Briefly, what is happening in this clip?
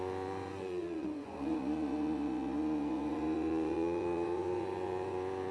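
Motorcycle engine under way, its pitch climbing as it accelerates and falling as it backs off through a series of bends, with a few quick throttle changes.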